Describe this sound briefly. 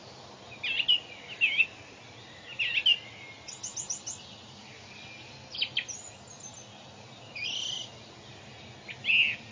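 Several birds chirping and calling in short, varied high phrases.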